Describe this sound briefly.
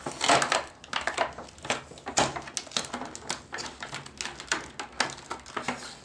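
Stiff clear plastic blister packaging crackling and clicking irregularly as it is handled and a cardboard card taped to its back is pulled free.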